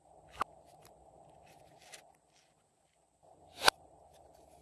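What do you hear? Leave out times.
Small plastic containers being handled by hand: two sharp clicks.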